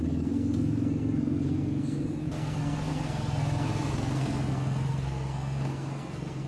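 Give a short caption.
A motor vehicle engine running with a low, steady rumble.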